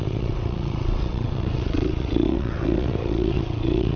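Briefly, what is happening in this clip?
Supermoto motorcycle engine running under way, heard from the rider's own on-board camera.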